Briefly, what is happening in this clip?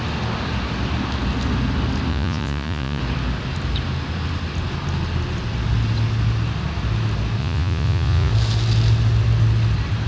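Low engine rumble of a motor vehicle.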